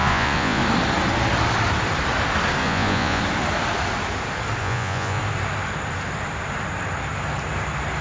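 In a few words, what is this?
ambient noise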